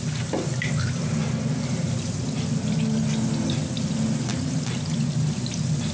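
Wild rose bath bomb fizzing faintly as it dissolves in bathwater, with a few small drip-like clicks.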